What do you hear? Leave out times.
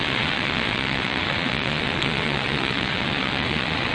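Steady rushing hiss of wind through palm trees and garden foliage, with uneven low rumbling from wind on the microphone.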